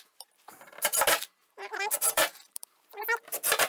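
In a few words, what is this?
impact driver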